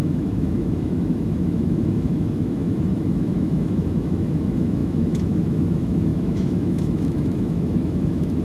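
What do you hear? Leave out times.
Boeing 737-700 jet engines (CFM56-7B turbofans) at climb power just after liftoff, with airflow, heard inside the cabin as a steady low rumble.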